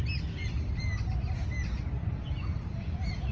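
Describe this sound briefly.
Birds chirping: many short, high calls scattered throughout, over a steady low rumble.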